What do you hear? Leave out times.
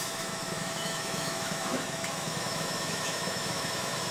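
Steady whir of a small electric motor, with a thin high whine over it and a few faint clicks.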